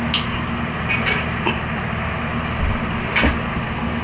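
Commercial ice maker running with a steady low electrical hum, which the technician says shows its system struggling on the 110 V supply. A few sharp clicks and knocks sound over it, the strongest about a third of a second in, near the middle and about three and a half seconds in.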